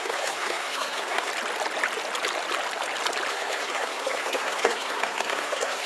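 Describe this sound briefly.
Shallow stream running over a rocky bed, a steady rush of water with fine splashing and trickling from small riffles.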